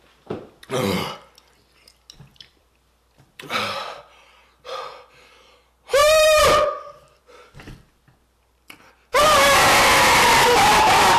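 A man's pained vocal reactions to very spicy food: short grunts and groans, a loud pitched cry about five and a half seconds in, then a long, very loud, strained yell for the last two and a half seconds.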